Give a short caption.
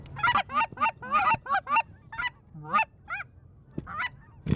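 Geese honking and clucking.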